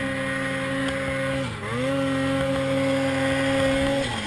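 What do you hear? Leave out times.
Ski-Doo Freeride 850 turbo two-stroke snowmobile engine revving hard in deep snow. The throttle is blipped over and over, so the engine pitch dips and climbs many times.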